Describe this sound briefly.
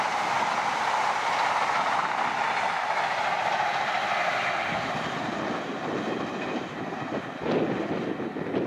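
First Great Western HST (InterCity 125) passing at speed: a loud, steady rush of wheels on rail as the coaches roll by, with some clickety-clack.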